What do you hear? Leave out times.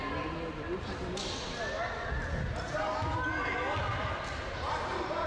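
Basketball game in a gym: the ball bouncing on the court amid indistinct voices from the crowd and players, with short high sneaker squeaks now and then.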